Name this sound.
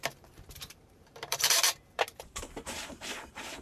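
cordless drill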